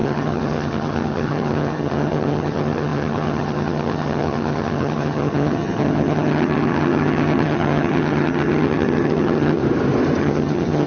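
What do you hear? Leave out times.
Mobile rice mill running.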